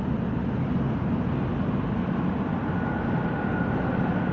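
Athens metro train heard approaching unseen through the tunnel: a steady low rumble filling the underground station, with a faint high whine coming in about three seconds in.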